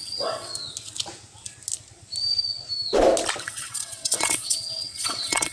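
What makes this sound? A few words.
bird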